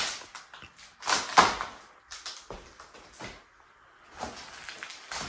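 Irregular knocks and scuffs in a small bare room, roughly one a second, the loudest about a second in: a person moving about, with footfalls and the knock of cupboard or cabinet fittings.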